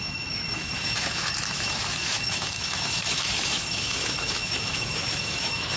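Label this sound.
dry leaves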